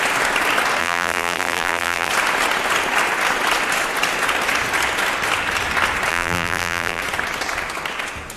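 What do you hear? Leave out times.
Concert-hall audience applauding steadily.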